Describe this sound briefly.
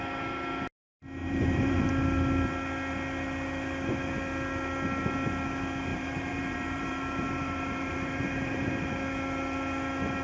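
Steady drone of a ship's machinery, a hum with several held steady tones.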